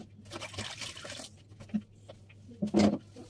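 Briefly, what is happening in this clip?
Irregular knocks and clatter of kitchen things being handled and set down on the counter.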